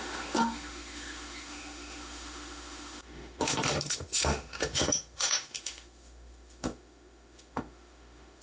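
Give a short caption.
Handling noises of an air fryer.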